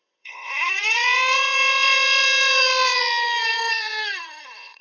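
A toddler crying: one long wail held at a steady pitch for about four seconds, dropping in pitch and fading as it ends.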